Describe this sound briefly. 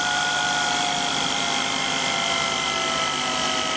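A rooster crows briefly in the background.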